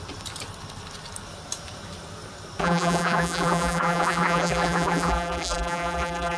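A large pot of liquid at a hard boil, bubbling with many small crackles. It starts suddenly about two and a half seconds in after a quiet stretch, is loudest for a couple of seconds, then carries on more quietly.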